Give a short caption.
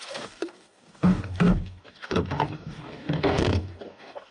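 Splashing of a northern pike thrashing at the surface beside a canoe as it is landed.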